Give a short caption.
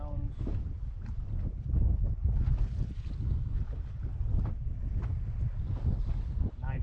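Wind buffeting the microphone in a steady low rumble, with a few brief muffled voice fragments.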